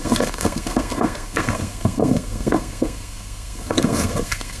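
A deck of oracle cards shuffled by hand: a quick, irregular run of soft card flicks and taps.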